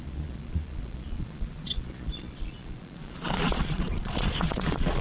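Low wind rumble on the microphone, then about three and a half seconds in a sudden burst of splashing and rustling with a few sharp clicks as a hooked largemouth bass is pulled from the shallow pond water onto the grassy bank.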